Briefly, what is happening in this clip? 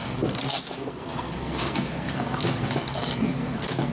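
Indistinct, low-level talking, too faint to make out, over a steady background hiss, with a few sharp knocks.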